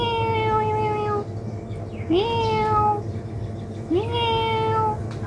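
A cat meowing three times, each meow sliding quickly up in pitch and then holding, slowly sagging; the first meow is the longest, about a second and a half.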